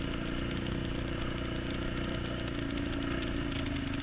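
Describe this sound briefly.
Dirt bike engine running while riding a gravel trail, its pitch rising and falling as the throttle opens and closes.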